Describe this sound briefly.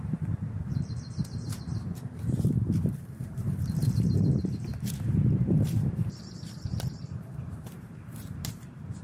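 A shovel digging weeds out of dry, root-matted ground.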